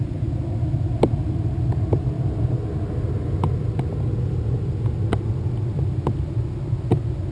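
Muffled steady low rumble picked up by the onboard camera of a high-altitude weather balloon payload, with sharp ticks at irregular intervals, about one a second, from the camera housing and payload as it hangs and swings.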